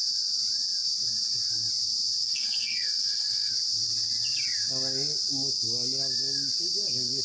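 A steady, high-pitched insect chorus drones unbroken, with birds chirping over it, including a few quick falling chirps.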